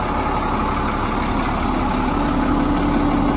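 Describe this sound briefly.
Tanker truck's diesel engine idling steadily.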